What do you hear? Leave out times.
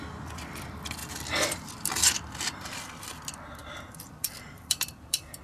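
Loose chunks of broken metal clinking and scraping against the inside of a Chrysler 9.25 rear differential housing as they are picked out of the pinion bearing bore by hand: irregular sharp metallic ticks. The debris is left over from the differential's earlier failure.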